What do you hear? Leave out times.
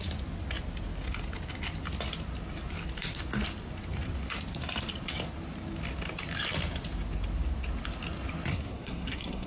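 A snap-off utility-knife blade cutting and scraping a brittle bar of soap, with irregular crisp crackles and clicks as chips snap off and drop onto the table, over a low steady hum.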